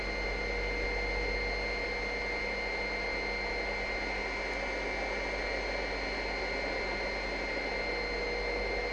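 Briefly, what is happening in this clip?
Helicopter engine and rotor noise heard through the cabin intercom: a steady hum with constant whining tones as the helicopter comes in and sets down on the snow.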